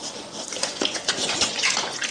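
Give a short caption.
Pit bull-type dog biting and chewing pieces of steak close to the microphone: a string of short wet clicks and smacks.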